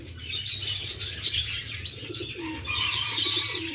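American Fantail pigeons cooing: short, low warbling coos repeated about four times, with higher chirps throughout and a steady low hum underneath.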